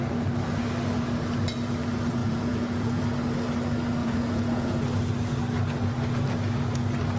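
Battered fritters sizzling and bubbling in a large pan of deep-frying oil, a steady hiss with a steady low hum underneath.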